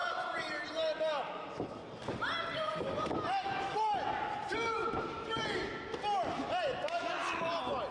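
Wrestling boots squeaking on the ring canvas again and again in short rising-and-falling squeals, with scattered thuds of bodies and feet on the ring mat, echoing in a gym hall.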